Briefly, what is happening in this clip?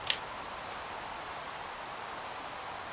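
Steady background hiss with a few small sharp clicks of a precision screwdriver and tiny plastic model-kit parts being handled.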